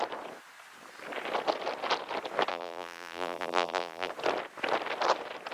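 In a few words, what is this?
brush rustling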